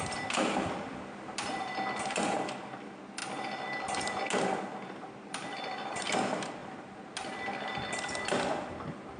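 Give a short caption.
Mechanical power press with a pneumatic cylinder trip, working through repeated strokes.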